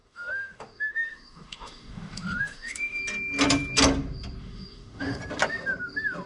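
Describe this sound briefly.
A man whistling a short, bouncy tune in a few brief notes.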